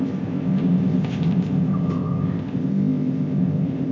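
Steady low hum of supermarket refrigerated display cases, with a few light clicks and a short faint beep about two seconds in.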